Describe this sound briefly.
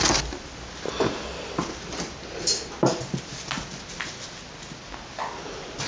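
Irregular light taps and patter as a caique parrot hops about and knocks a ping-pong ball across a woven mat.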